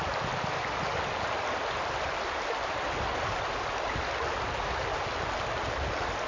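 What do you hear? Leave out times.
Shallow stream water rushing steadily over a rocky riffle, a continuous even wash.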